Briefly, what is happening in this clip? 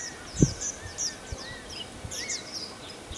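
Birds chirping and calling.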